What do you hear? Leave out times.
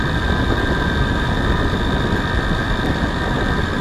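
Small model-aircraft propeller spun by its motor on a test stand, running at a steady speed: an even whir with a constant high whine.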